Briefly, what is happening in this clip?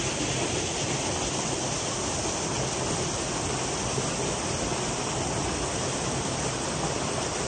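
Small waterfall splashing over rocks into a pool.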